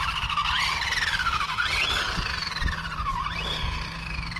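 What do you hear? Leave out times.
Kyosho Lazer Alpha electric RC buggy driving on asphalt, its motor and gears whining up and down in pitch as the throttle is worked, with a few light knocks. The car runs noisily.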